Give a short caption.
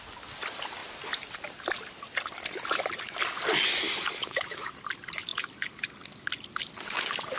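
Water splashing and trickling in small irregular splashes.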